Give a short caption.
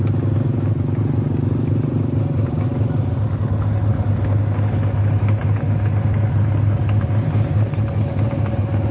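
Rice combine harvester's diesel engine running steadily as the machine drives along a dirt track, a steady whine over the low engine drone.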